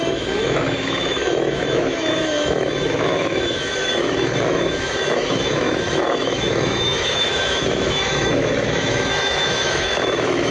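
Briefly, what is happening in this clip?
Electric hand mixer running steadily with a motor whine, its beaters churning cake batter in a plastic bowl.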